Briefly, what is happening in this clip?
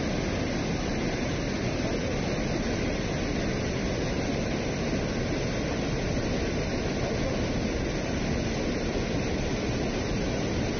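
Water pouring over a concrete river weir: a steady, even rush of cascading water.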